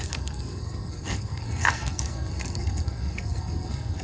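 A few faint crunches and clicks of a snack being bitten and chewed, over a steady low outdoor background rumble.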